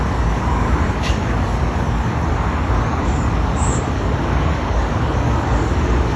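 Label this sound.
cedar waxwing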